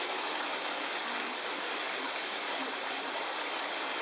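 Steady rushing water, a loud, even hiss with no breaks or splashes.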